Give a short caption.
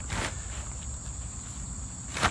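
Rocks being set down and pushed onto the edge of a black plastic sheet to anchor it to the ground.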